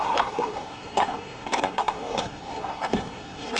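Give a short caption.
Irregular light knocks and clunks, about eight or nine, of a vintage cast-iron Singer sewing machine and its portable case being handled and turned around.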